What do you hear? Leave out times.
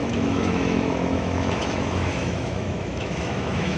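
Steady low engine rumble and road noise heard from inside a vehicle in slow traffic.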